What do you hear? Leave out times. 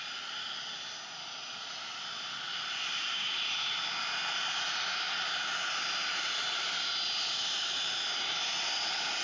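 McDonnell Douglas MD-82's rear-mounted Pratt & Whitney JT8D turbofans running on the ground: a loud steady jet rush with a whine of several high tones.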